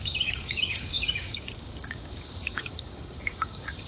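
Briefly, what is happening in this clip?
Small woodland stream trickling and splashing over rocks, with a steady high insect drone.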